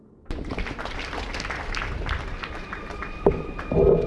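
About half a second in, outdoor ambience of a ceremonial gathering begins abruptly: an even rush of crowd and open-air noise with scattered clicks. A faint steady tone comes in about halfway, and a couple of heavy thumps follow near the end.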